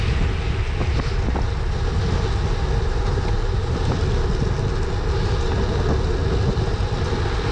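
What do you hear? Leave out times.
Wind buffeting the microphone of a bike-mounted GoPro Hero 9 while riding, with steady low rumble of road noise.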